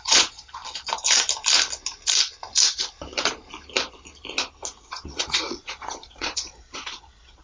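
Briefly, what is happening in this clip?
Close-miked biting and chewing of a raw green chilli.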